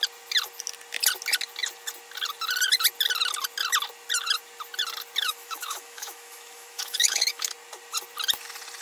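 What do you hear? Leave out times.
A plastic palette knife spreading wet flow extender (thinned acrylic paint) over a stretched canvas: a run of short, irregular wet scrapes and squelches, with a faint steady hum underneath.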